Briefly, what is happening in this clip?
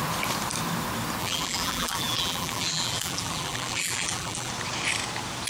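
Flexcut detail knife whittling a basswood block: faint short slicing and scraping cuts with small sharp clicks at irregular intervals.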